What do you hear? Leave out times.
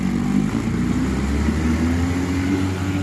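1960 Johnson 10 hp Sea-Horse two-stroke twin outboard running in a test barrel of water.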